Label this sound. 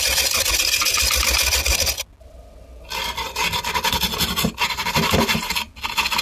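wire brush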